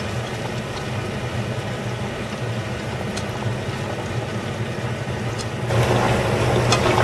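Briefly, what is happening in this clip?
Hot oil sizzling and bubbling around battered chicken pieces and shiitake mushrooms deep-frying in a pot, with a steady hum underneath.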